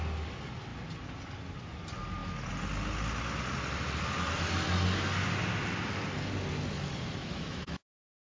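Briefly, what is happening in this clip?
Street traffic.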